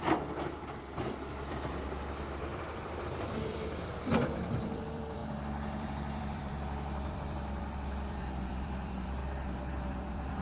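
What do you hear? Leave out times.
Radio-controlled excavator at work: its motors whine, rising and falling as the boom and bucket move, over a steady low hum, with a few sharp knocks along the way.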